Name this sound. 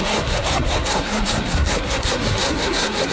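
hand saw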